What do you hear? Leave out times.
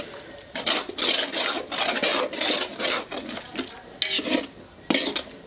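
A perforated metal ladle scraping and knocking against the sides and bottom of a large metal pot in quick, irregular strokes, stirring garlic paste into a thick tomato masala, with a faint sizzle between strokes.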